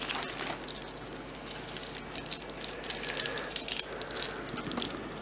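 Plastic and foil packaging crinkling and rustling as a small item is pulled out of a box and unwrapped by hand, an irregular run of small crackles and clicks.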